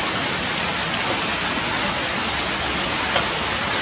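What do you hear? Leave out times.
Steady hiss of rain, with a few faint clicks.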